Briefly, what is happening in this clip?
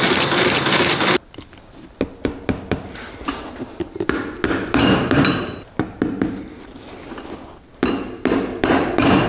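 An air compressor runs with a steady hum while an airbrush hisses.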